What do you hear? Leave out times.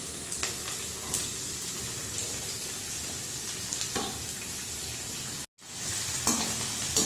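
Chopped onions sizzling as they fry in hot mustard oil in a kadhai, with a perforated metal spatula scraping and clicking against the pan as they are stirred.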